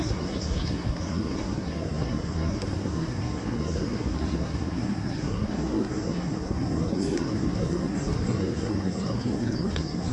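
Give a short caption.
Insects droning steadily at a high pitch over a low rumble.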